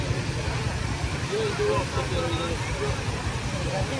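A steady low rumble of outdoor ambience with faint voices of people talking at a distance.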